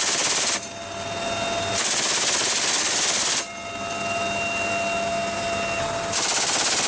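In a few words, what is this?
machine gun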